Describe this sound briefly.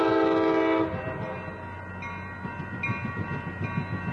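Locomotive horns sounding a series of blasts over the steady rumble of passing trains.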